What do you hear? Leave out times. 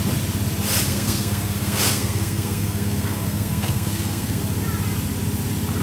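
Pulp tableware production line machinery running with a steady hum.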